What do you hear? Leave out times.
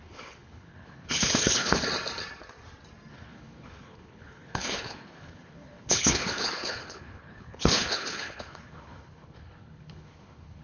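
Gloved punches landing on a heavy punching bag, each setting its hanging chains jingling.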